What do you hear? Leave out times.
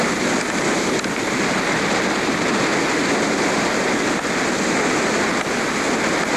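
Wind blowing across the camcorder microphone, a steady rushing noise.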